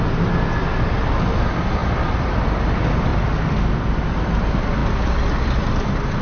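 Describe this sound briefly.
City street traffic: steady road noise from passing vehicles.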